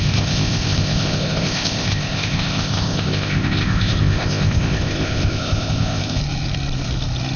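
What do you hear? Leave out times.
Soviet IZh two-stroke motorcycle engine running while riding off-road, its pitch rising and falling as the throttle opens and closes.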